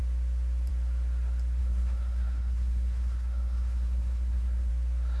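Steady low electrical mains hum from the recording setup, unchanging, with fainter evenly spaced overtones above it.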